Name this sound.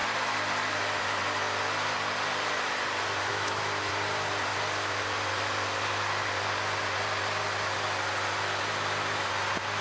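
motorcycle engine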